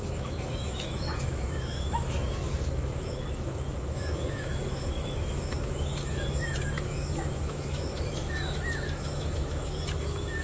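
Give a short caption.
Rural outdoor ambience.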